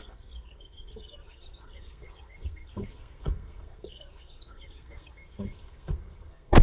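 Birds chirping faintly outside an open car door, with a few soft knocks and bumps as someone gets out of the car. About six and a half seconds in, a sudden loud burst gives way to a steady rush of outdoor noise.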